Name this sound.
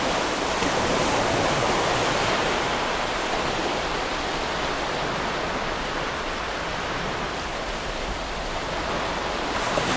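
ocean waves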